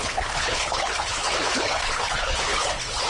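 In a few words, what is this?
river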